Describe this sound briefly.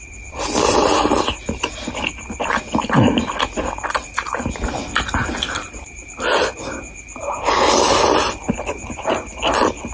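Close-up mouth sounds of someone eating noodles.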